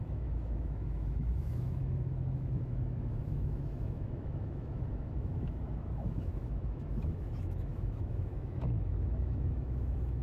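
Steady engine hum and road noise heard from inside a car's cabin as it drives through snow. A couple of sharp knocks come near the end.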